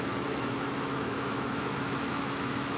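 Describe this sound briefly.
Fire engine's engine running steadily at a fire scene, a constant drone with a steady hum under it.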